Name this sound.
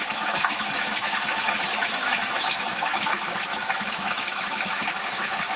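pouring water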